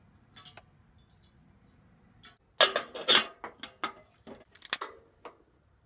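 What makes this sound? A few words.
kitchen handling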